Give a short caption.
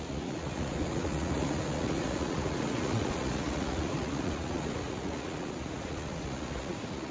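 Small waves of a calm sea washing against shoreline rocks.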